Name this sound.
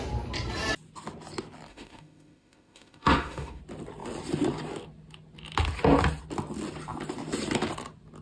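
rustling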